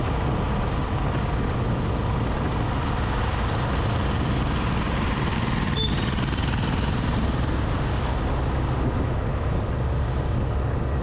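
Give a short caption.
Steady engine and wind rumble from a moving motorcycle, with road noise.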